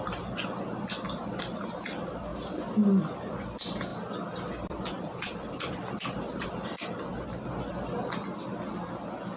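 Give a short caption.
Close-miked eating of butter garlic shrimp: wet chewing and sharp, irregular mouth clicks and crackles.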